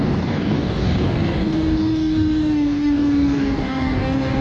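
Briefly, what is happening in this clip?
1000 cc superbike engine at racing speed.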